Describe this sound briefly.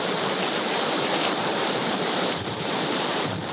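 Meat sizzling on a grill over a wood fire: a steady hiss with fine crackles.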